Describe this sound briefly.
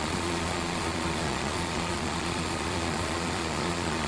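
Cessna light aircraft's piston engine and propeller droning steadily in cruise flight, with one constant hum tone running through it.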